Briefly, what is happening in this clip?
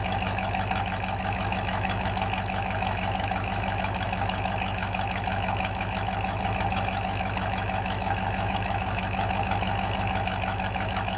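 Ford F-5 COE truck's V8 idling steadily, heard close at its twin exhaust tips: an even, unchanging exhaust burble with no revving.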